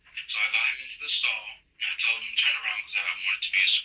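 Speech only: a voice speaking in a recorded police interrogation, sounding thin and tinny.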